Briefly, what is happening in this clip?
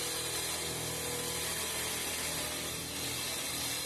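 Three-spindle CNC wood lathe turning wooden balusters: a steady hiss of the cutters shaving the spinning wood over the hum of the machine's motors.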